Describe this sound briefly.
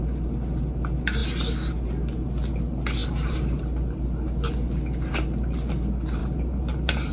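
Wet chewing and crunching of a mouthful of spinach salad with bean sprouts and ranch, with short clicks and scrapes of a plastic fork in the salad bowl, over a steady low hum.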